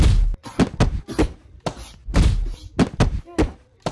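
A rapid, irregular series of loud thuds and bangs, several a second, some of them heavy and booming.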